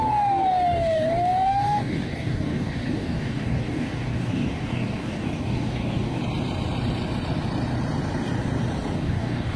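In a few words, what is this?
siren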